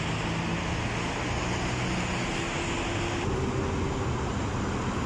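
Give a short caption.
Steady road traffic noise: a continuous wash of passing vehicles.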